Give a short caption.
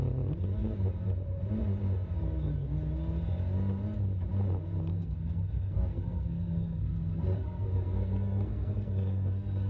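Race car engine driven hard, its revs repeatedly climbing, holding and dropping back.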